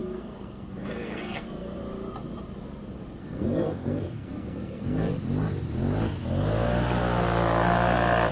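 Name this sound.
ATV engine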